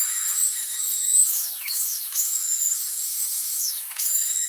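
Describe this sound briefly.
Compact electric trim router running at high speed with a high whine that keeps dipping briefly in pitch and recovering as the bit cuts along the plywood edge.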